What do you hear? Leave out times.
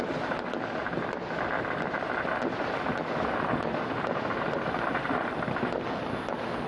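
Many fireworks and firecrackers going off at once across the city, a dense, unbroken crackling and popping.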